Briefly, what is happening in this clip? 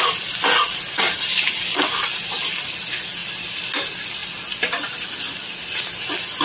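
A metal fork stirring scrambled eggs in a nonstick frying pan, its tines clicking and scraping against the pan in quick, irregular strokes over a faint steady sizzle of the eggs cooking.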